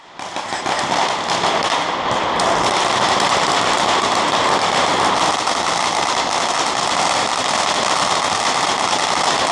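Ground fountain firework spraying sparks: a dense, continuous crackling hiss that builds up over the first couple of seconds, holds steady, and thins out near the end, echoing inside a concrete cooling tower.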